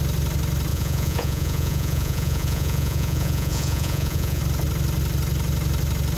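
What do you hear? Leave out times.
Truck engine idling steadily with a rapid even throb. A few faint knocks sound now and then as oil palm fruit bunches land on the load.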